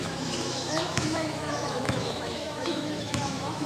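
Basketball bouncing on an outdoor concrete court, sharp irregularly spaced bounces, over the chatter and calls of the players and onlookers.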